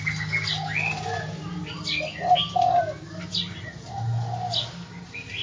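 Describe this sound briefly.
Birds in an aviary calling.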